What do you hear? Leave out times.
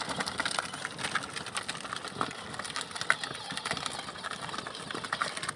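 Peg Perego battery-powered ride-on toy Jeep driving over a muddy dirt track.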